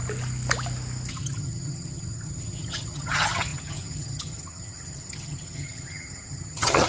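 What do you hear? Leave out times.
Water sloshing and splashing at the edge of a river as a rope stringer of fish is drawn out of it, with several short splashes.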